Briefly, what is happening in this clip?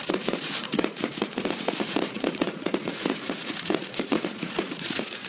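Aerial fireworks bursting in quick succession.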